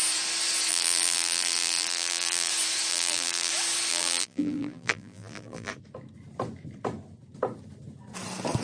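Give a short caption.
Electric angle grinder running at a steady pitch with the hiss of its disc grinding steel.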